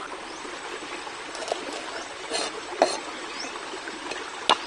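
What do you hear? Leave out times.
Cleaver chopping on a wooden chopping block: a few scattered knocks.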